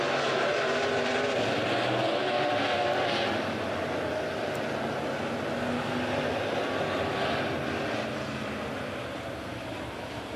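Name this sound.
race car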